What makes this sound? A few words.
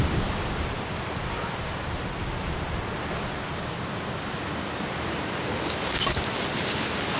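cricket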